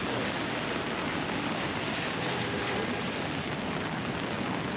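Heavy rain falling steadily on wet pavement and on the umbrella overhead, an even hiss with no break.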